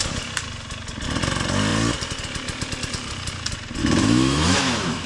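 Dirt bike engines running at low speed, the throttle opened twice so the revs rise and fall, about one and a half seconds in and again near the end, with a rapid idling beat in between.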